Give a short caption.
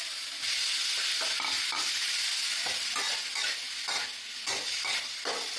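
Hot oil sizzling in a steel wok while a metal spatula scrapes and clinks against the pan.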